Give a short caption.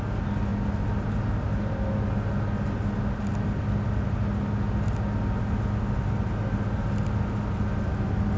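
Steady drone of the Queen of Capilano ferry's engines under way: a low hum with several steady tones above it, unchanging throughout.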